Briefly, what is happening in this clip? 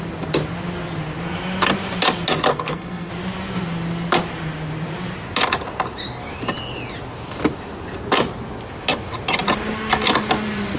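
Hand screwdriver tightening screws in a plastic kayak mount bracket: scattered clicks and knocks of the driver and screws.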